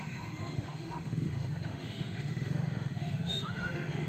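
Scattered distant shouts and calls from footballers during play, over a steady low rumble.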